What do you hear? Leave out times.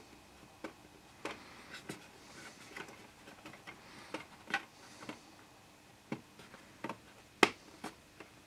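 MDF paint-rack pieces being pressed together by hand: light, irregular clicks and taps as the tabs seat into their slots and the MDF flexes.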